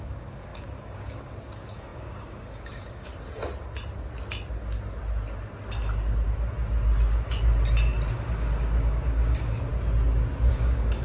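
Metal spoons clinking and scraping against a ceramic plate and bowl as two people eat, in scattered light clicks. A loud low rumble comes in about five and a half seconds in and stays.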